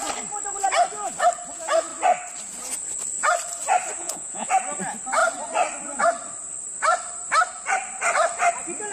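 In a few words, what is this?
dog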